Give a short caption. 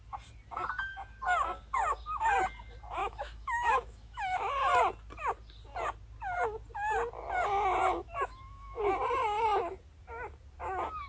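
Newborn puppies squeaking and whimpering while they nurse: many short, high cries that bend up and down in pitch, one quickly after another.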